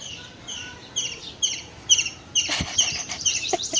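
A bird chirping over and over, short high chirps at about two a second. A single knock comes near the middle, and a few short clicks follow near the end.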